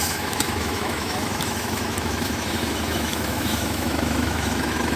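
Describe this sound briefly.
An engine running steadily at idle, a constant low hum.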